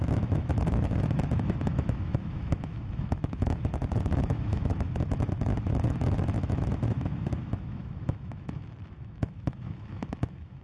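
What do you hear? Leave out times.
Aerial fireworks display.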